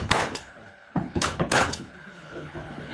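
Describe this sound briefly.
Cordless nail gun firing nails into plywood floor sheeting.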